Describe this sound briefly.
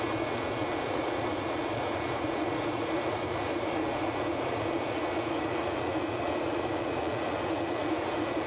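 Steady cabin noise of a Boeing 737-800 climbing after take-off, heard from the forward cabin: the drone of its CFM56-7B turbofan engines mixed with rushing airflow, with a few faint steady tones over it.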